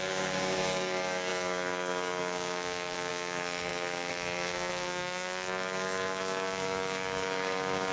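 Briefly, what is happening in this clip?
Ultralight aircraft engine and propeller droning in flight, a steady buzzing note whose pitch drifts slightly up and back down.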